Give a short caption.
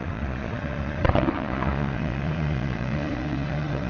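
Fireworks aerial shells bursting.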